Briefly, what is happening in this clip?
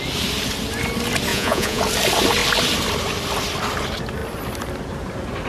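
A North American beaver slips off the shoreline rocks into the river with a leafy branch in its mouth.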